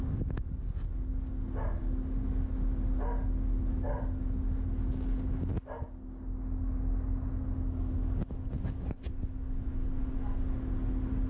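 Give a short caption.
Cargo ship's diesel engines running, a steady low drone with a constant hum.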